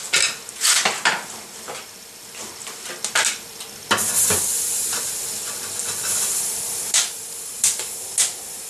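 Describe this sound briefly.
Cast iron lid of a wood-burning cookstove worked off with a lid lifter and a cast iron skillet set down over the open fire: a string of sharp metal clanks and scrapes.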